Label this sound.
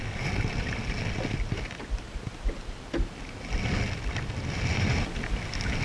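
canoe paddling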